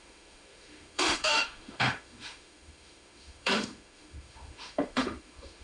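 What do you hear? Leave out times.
Separate knocks and clatters of plastic cups, a spatula and the plastic blender jar being handled and set down, about eight in all with gaps between.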